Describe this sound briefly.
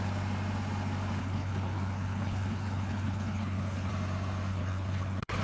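Bulldozer's diesel engine running steadily at an even pitch, with no change in load.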